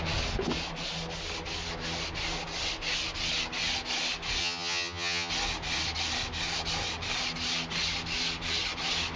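Hand sanding of white body filler on a truck's repaired cab corner panel with a sanding block, in quick back-and-forth strokes at about four a second. A single knock sounds about half a second in.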